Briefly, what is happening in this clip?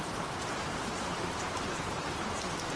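Steady rain falling, an even hiss with a fine patter of drops.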